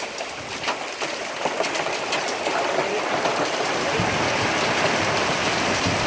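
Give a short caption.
Hail and heavy rain pelting down in a hailstorm: a dense, steady clatter of countless small impacts.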